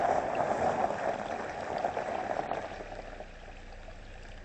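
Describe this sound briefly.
Shallow creek running over rocks while an SUV drives through the ford, its tyres splashing through the water.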